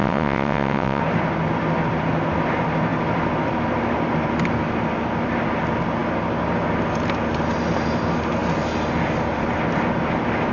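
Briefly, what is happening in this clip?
A car cruising steadily on an open road, heard from inside the cabin: a steady engine hum over road and tyre noise.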